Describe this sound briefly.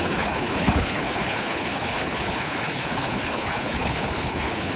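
Ocean surf breaking and washing on a flat sandy beach, a steady rushing wash.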